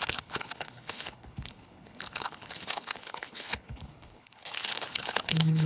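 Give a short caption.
Trading-card booster pack wrappers being torn open and crinkled, in about three bursts of ripping and rustling.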